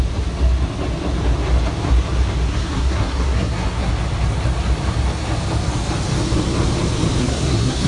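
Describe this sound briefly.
Automatic car wash heard from inside the car.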